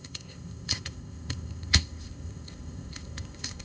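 Small plastic clicks and light rattling from the parts of a Transformers Power of the Primes Hun-Gurrr action figure being worked by hand during transformation, with one sharper click about two seconds in.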